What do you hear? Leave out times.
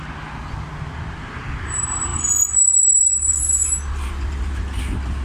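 A LiAZ 5292.67 city bus, with a YaMZ-53624 engine and ZF automatic gearbox, pulls in to a stop.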